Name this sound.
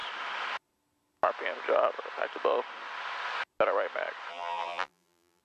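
aircraft radio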